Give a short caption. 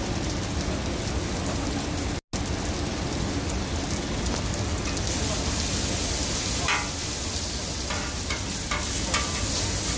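Blood sausage, beef tripe and glass noodles in sauce sizzling steadily on a flat iron griddle while being stir-fried. Metal spatulas scrape and click against the griddle now and then.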